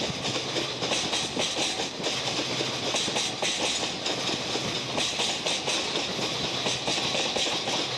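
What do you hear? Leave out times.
A long rake of Chiki flat wagons loaded with rails rolls past, its wheels clattering steadily and evenly on the track.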